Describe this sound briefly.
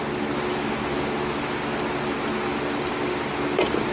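A few light knocks of a plastic pressure-tank tube and cap being handled and set down on a wooden deck.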